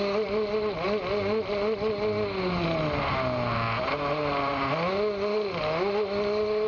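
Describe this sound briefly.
Yamaha YZ125's two-stroke single-cylinder engine revving hard while the dirt bike is ridden, its pitch climbing and dropping again a dozen or so times as the rider opens and closes the throttle.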